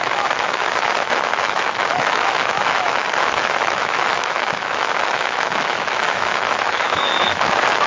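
Steady rain hiss, with a brief faint high whistle about six and a half seconds in.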